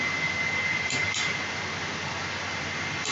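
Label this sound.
computer mouse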